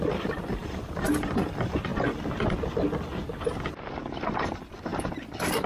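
Hiking sounds: footsteps and rattling gear, heard as irregular knocks, clicks and rustles, thickest from about a second in.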